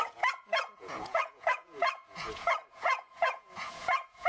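Dog barking in a quick, even series of short barks, about three a second.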